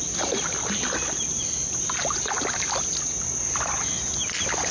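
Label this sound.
fish splashing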